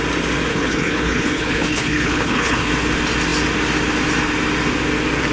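Air fryer's fan running with a steady hum and a low steady tone. A couple of faint taps come as cooked tapioca cubes are tipped from the basket onto a plate.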